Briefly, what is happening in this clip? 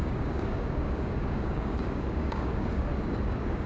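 Tennis balls struck by rackets and bouncing on a hard court during a rally.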